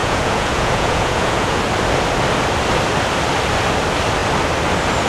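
Aira Force waterfall rushing steadily, an even, unchanging wash of falling water.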